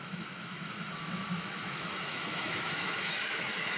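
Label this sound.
electric train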